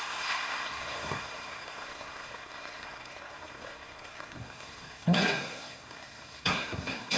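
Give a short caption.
Frittata sizzling in a hot frying pan just after being flipped and slid back in, the sizzle starting abruptly and slowly dying down.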